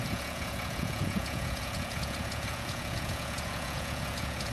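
Caterpillar C7 7.2 L inline-six turbo diesel idling steadily.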